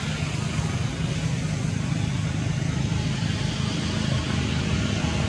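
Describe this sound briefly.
A steady low rumble under an even hiss, with no separate sounds standing out.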